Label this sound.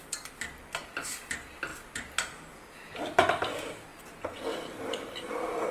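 kitchen utensils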